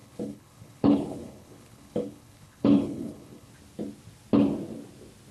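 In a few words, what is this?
fireworks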